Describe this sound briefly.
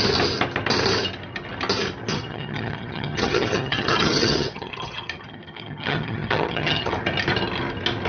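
Glass marbles rolling down a wooden zigzag marble slope: a continuous rolling rattle with many sharp clicks and knocks as they hit the wooden bends of the track.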